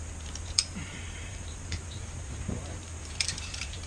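Scattered sharp clicks: one under a second in, another near two seconds, and a quick cluster of several around three and a half seconds, over a steady low hum.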